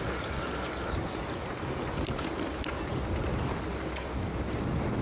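Riding an e-bike into the wind: a steady rush of wind on the microphone over tyre rumble, with two sharp clicks a little after two seconds in.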